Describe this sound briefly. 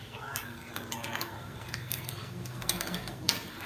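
Many cats crunching hard dry kibble: scattered sharp crunches and clicks, over a steady low hum.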